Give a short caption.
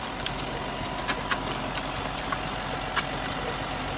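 Homemade 1/5-scale model excavator working: its drive motors run steadily with a thin whine, while scattered sharp clicks of gravel and stones come as the bucket digs.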